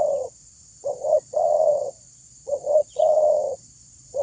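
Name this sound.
dove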